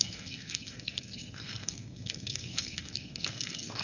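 Footsteps squelching and crunching over wet mangrove mud, heard as many irregular soft clicks and crackles.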